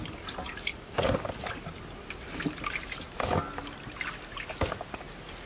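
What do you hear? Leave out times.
Cleaver chopping spring onions on a wooden cutting board.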